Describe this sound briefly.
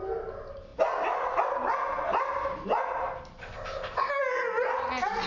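Husky-type dog vocalizing.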